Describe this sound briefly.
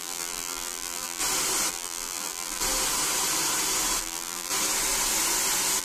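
Handheld hair dryer running steadily, a high rushing hiss of air blown onto wet hair.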